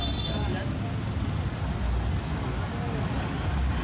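Car engines running at low speed in slow street traffic, a steady rumble under the chatter of many voices. A brief high tone sounds near the start.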